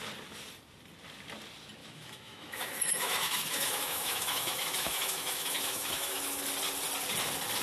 Sound effects > Human sounds and actions
ducha/shower
Taking a shower. Tomando una ducha, desde el comienzo, antes de abrir el grifo.